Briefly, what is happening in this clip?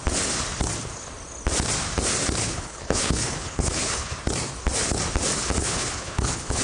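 Zapał IC25-64-2 compound fireworks cake firing 25 mm shots in rapid succession: a dense run of launch thumps and star bursts.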